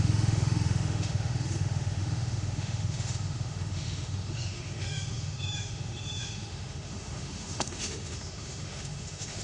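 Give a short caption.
A motor vehicle's engine passing by.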